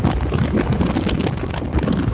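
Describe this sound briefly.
Yamaha Gladiator motorcycle on the move, its single-cylinder engine running under a steady rush of wind buffeting the microphone.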